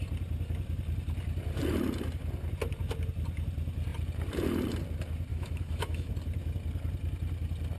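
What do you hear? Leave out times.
Piped Polaris Ultra 680 three-cylinder two-stroke snowmobile engine, swapped into a Scrambler quad, running steadily at idle.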